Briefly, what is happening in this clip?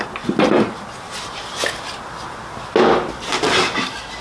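Plywood panels and wooden support arms being set down and stacked on a table saw's top: a string of irregular wooden knocks and clatters.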